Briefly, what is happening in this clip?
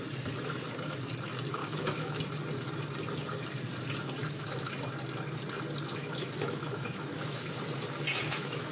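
A steady rushing noise in a kitchen.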